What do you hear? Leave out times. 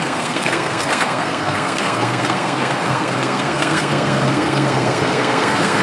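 Kitchen scissors snipping through a whole fried chicken and metal tongs clicking against it, scattered sharp clicks over a steady rushing kitchen noise.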